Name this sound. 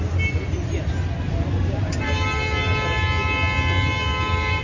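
vehicle horn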